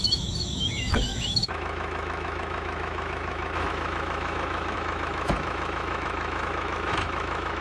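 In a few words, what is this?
toy tractor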